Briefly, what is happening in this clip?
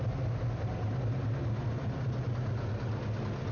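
Vintage tractor engine running at a steady speed, a low, even drone.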